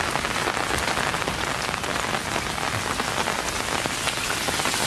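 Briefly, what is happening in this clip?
Steady rain falling, with a dense patter of close raindrops.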